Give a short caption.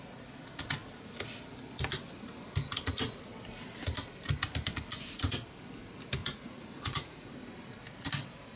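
Typing on the small keyboard of a Poqet PC pocket computer: sharp key clicks in irregular runs, broken by short pauses.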